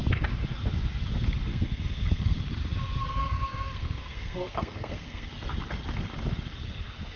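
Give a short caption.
Wind buffeting the microphone of a bike-mounted camera, with mountain bike tyres rolling and the bike rattling over a dirt trail on a descent.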